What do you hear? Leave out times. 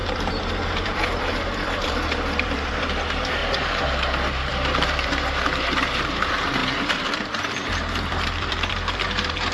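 Model railway trains running: a dense patter of small clicks from wheels on the track over a low, steady hum.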